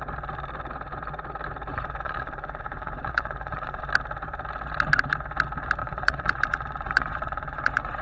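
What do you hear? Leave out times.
MZ two-stroke motorcycle engine running steadily at low revs as the bike is ridden slowly, heard from a handlebar-mounted camera.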